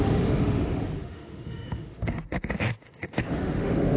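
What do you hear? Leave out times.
Hot air balloon's propane burner firing.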